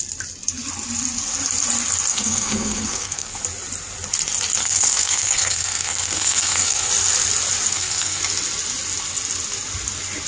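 Batter-coated cabbage rolls sizzling and crackling as they deep-fry in hot oil in a frying pan. The sizzle gets louder about three and a half seconds in and then holds steady.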